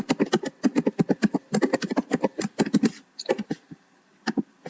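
Typing on a computer keyboard: a fast, uneven run of key clicks for about three seconds, then a few scattered single keystrokes.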